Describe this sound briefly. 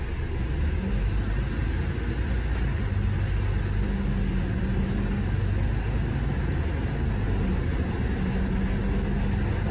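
City bus driving, heard from inside: a steady low rumble of engine and road noise, with a low hum that swells and fades several times.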